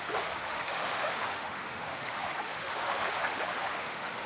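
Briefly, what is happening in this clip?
Soft ocean waves rolling onto a beach, each one swelling and washing in.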